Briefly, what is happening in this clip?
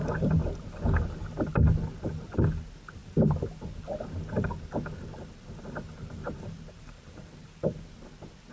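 Irregular knocks and thumps on a plastic fishing kayak's hull as the angler standing on it shifts his feet and weight while fighting and landing a fish.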